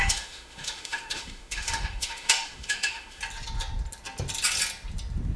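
Metal wrenches clicking and clinking against the steel bolts, nuts and frame of a screen printing press as the print station bolts are tightened, with a brief rustling scrape near the end.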